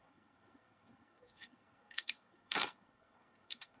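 Felt-tip pens being written with and handled on a desk: a short scratch of writing on paper, then a few sharp clicks and one louder knock near three seconds in as the writer swaps a black pen for a blue one.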